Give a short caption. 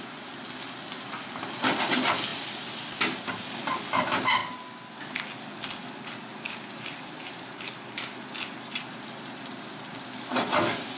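Sliced onion and romanesco sizzling in a hot wok over a gas burner, with louder surges of sizzle several times as they are stirred.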